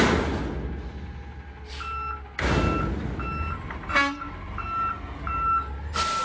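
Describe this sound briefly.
Peterbilt 320 natural-gas front-loader garbage truck with its engine running.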